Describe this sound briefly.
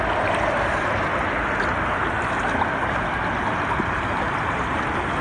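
Shallow stream water rushing steadily over and around stones.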